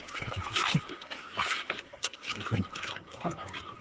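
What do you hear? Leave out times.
Water splashing and trickling in irregular bursts, with small knocks, over a faint steady high tone.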